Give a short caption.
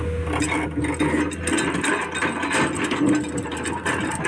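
Heavy earth-moving machinery running with a steady low engine hum, under a constant clatter and knocking of stones and metal as rubble is moved to fill a breach.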